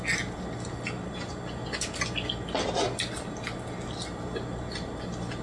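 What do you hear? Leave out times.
Snow crab shell being picked and cracked apart by hand: scattered short crackles and clicks, a few clusters of them.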